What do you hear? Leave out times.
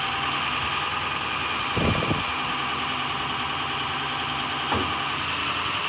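The 6.0L V8 diesel of a 2003 International 4200LP bucket truck running at idle, with a whine from the Versalift boom's hydraulics that wavers in pitch as the boom is lowered.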